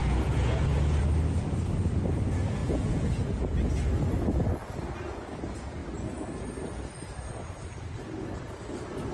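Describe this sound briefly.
Street traffic.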